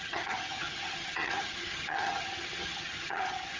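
Diced sweet potatoes sizzling in oil in a skillet while a wooden spoon stirs them, knocking and scraping against the pan about five times, each knock with a brief ring.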